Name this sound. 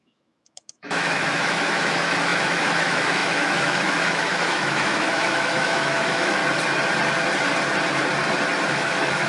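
machinery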